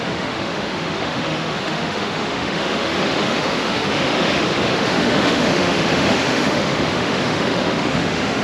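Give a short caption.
Ocean surf breaking on a beach.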